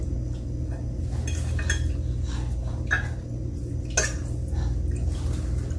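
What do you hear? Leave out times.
A fork clinking and scraping against a plate of food now and then, a few short sharp clicks, over a low steady hum.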